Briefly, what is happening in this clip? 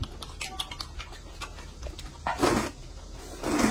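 Close-miked eating sounds: noodles being slurped in several short noisy pulls.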